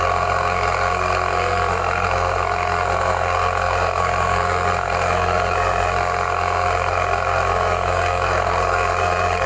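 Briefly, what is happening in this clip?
Heyner Big Air 40L 12V air compressor running steadily under load as it inflates a flat van tyre, a constant mechanical drone.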